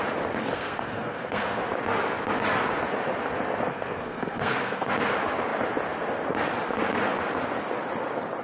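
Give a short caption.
Aerial fireworks display: shells bursting with sharp bangs.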